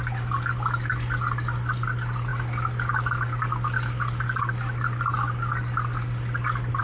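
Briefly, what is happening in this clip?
Aquarium water bubbling and trickling without a break, a dense fine crackle, over a steady low hum.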